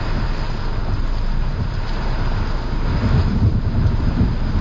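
Heavy rain beating on a car's windshield and roof, heard from inside the cabin, as a steady loud hiss over a low rumble.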